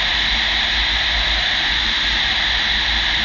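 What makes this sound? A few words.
glider airflow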